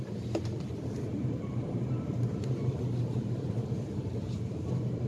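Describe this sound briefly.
Inside the cabin of an MTR East Rail SP1900 electric train under way: a steady low rumble.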